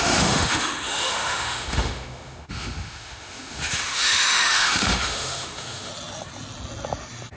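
A bike jumping a kicker ramp: a rush of noise on the approach, then a loud thump about four and a half seconds in as it lands. From where the riders stood, the landing looked like a case, the wheels hitting the ramp's landing short.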